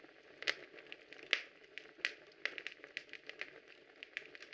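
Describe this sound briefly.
Soft, irregular crackling and clicking over a faint, steady hiss.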